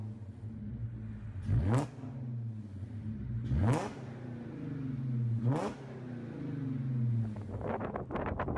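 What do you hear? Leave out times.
Audi S4 exhaust revved from idle in about ten sharp throttle blips, each rising quickly and dropping back to idle.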